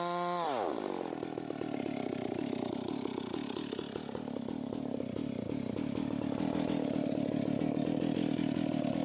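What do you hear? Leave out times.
Two-stroke chainsaw cutting into a tree trunk at full throttle.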